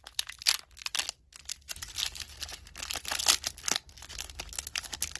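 Foil trading-card booster pack wrapper being torn open and crinkled in the hands, a dense run of sharp crackling rustles.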